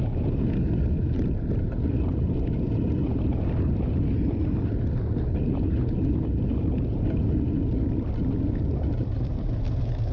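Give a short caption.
Steady wind rushing over the microphone of a moving bicycle, with the tyres rolling and crunching over a wet gravel path underneath.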